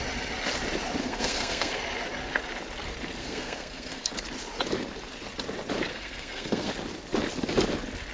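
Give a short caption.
Loaded mountain bike ridden over a dirt singletrack: a steady low rumble on the microphone with frequent short knocks and rattles from the bike and its bags as it goes over bumps.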